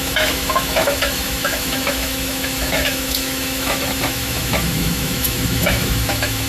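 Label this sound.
clamp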